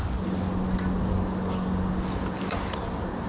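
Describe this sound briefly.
Wind rumbling on the microphone.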